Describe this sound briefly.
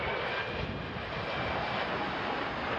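Airbus A380-841's four Rolls-Royce Trent 970 turbofans on final approach, passing close by.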